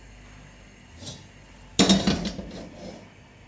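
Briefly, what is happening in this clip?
Metal karahi set down on a gas stove's grate.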